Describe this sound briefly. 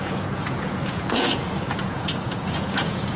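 Light clanks and taps of an aluminium tailgate trim panel knocking against the tailgate as it is handled and fitted.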